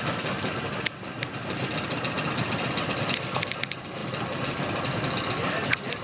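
An engine running steadily, with a few sharp clicks about a second in, near four seconds and near six seconds.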